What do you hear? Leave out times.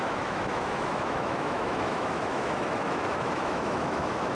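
Steady wash of ocean surf mixed with wind, an even rushing noise that holds at the same level throughout without breaks.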